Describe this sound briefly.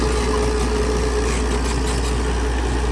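Komatsu D31P crawler bulldozer's diesel engine running steadily.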